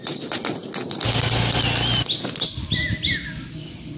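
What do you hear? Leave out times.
A straw fire with a bamboo tube in it crackling, with many sharp pops.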